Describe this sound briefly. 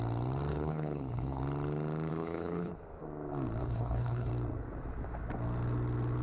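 Stock exhaust of an Alfa Romeo Giulia Quadrifoglio's 2.9-litre twin-turbo V6, heard at the tailpipes while driving: the engine accelerates with its pitch climbing and dropping back at each gear change.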